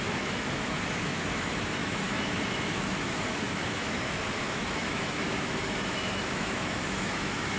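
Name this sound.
dyeing machine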